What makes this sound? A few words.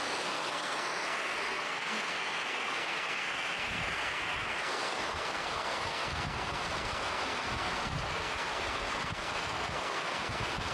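waterfall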